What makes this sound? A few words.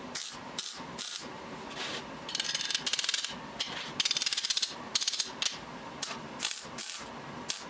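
metal parts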